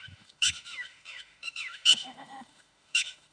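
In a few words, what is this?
bird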